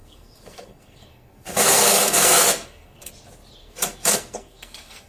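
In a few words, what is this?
drill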